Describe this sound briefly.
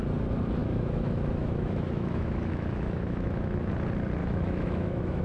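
Royal Enfield Continental GT 535's single-cylinder engine running steadily at highway cruising speed.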